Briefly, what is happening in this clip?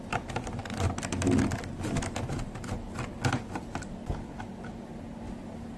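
Small clicks, taps and scrapes of a screwdriver working screws out of the plastic underside of an HP PS/2 keyboard, with the plastic case knocking lightly on the table.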